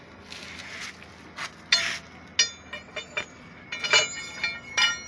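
Steel tube box spanner and its tommy bar clinking against the truck wheel hub and its nuts. Some soft rubbing is followed, from about one and a half seconds in, by an irregular run of sharp metallic clinks, each with a brief ring.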